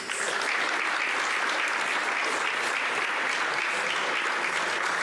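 Audience applauding: a steady round of clapping from many hands in a large hall.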